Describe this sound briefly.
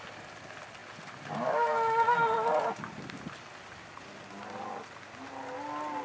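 Cattle mooing.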